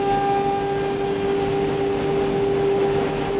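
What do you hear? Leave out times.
FLDM F3 CNC router running, its spindle giving a steady high whine.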